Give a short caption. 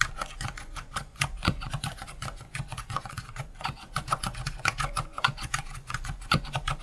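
Slow typing on a MonstarGear NINJA87 ALU XO tenkeyless mechanical keyboard with an aluminium case and plate, stock Gateron Silent Yellow linear switches, and silicone and Thinsulate dampening inside. The keystrokes come in a continuous run.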